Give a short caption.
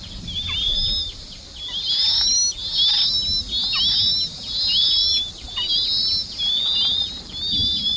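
Chinese hwamei nestlings begging for food: a rapid, continuous series of short, high, down-slurred cheeps.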